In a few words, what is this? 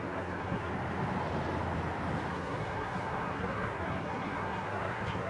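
ambient noise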